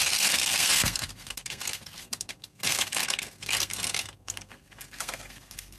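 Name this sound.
plastic packaging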